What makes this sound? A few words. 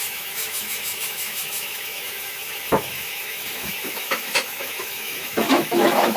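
toilet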